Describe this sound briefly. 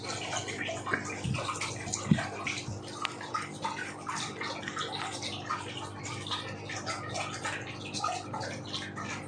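Small 7-watt AC submersible aquarium pump running and pouring out fine air bubbles: a constant fizzing, crackling bubble-and-water noise over a steady low hum.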